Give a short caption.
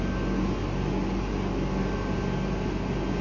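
Canon imagePRESS C9010VP production printer switched on, its cooling fans and motors making a steady hum and whir with a faint steady whine.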